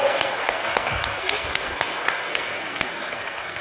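Audience applause dying away, with one set of sharp, close claps about four a second that stop about three seconds in.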